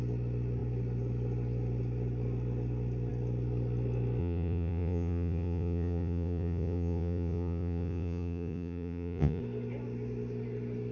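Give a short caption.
A steady low electrical hum made of several even tones.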